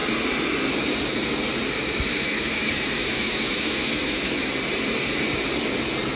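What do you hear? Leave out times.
Hoover PowerScrub XL carpet cleaner's suction motor running steadily while its upholstery hand tool works over a wet fabric couch cushion, sucking up the water.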